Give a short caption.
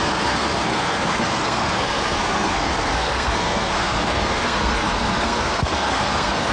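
Small waterfall spilling over a rock ledge into a shallow pool: a steady, even rush and splash of falling water.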